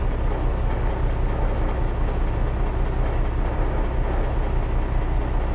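Steady low rumble of road traffic with a hiss over it, holding at an even level.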